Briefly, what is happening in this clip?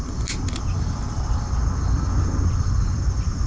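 Small bonsai trimmers snipping needles off a young Japanese black pine.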